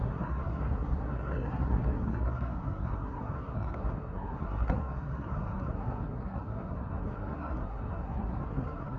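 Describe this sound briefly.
Steady running rumble and rattle of a radio-controlled Tamiya Toyota Land Cruiser 40 model car driving over paving stones, heard through a camera mounted on the car itself.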